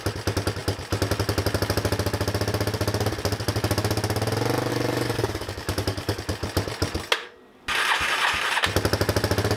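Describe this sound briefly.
Electric starter cranking a freshly rebuilt Yamaha Warrior 350 single-cylinder four-stroke quad engine over with a fast, even pulsing, in two long cranks.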